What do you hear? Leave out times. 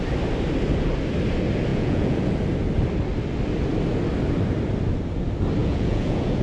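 Steady rushing of wind on the microphone of a moving bicycle camera, mixed with ocean surf breaking on the beach at high tide.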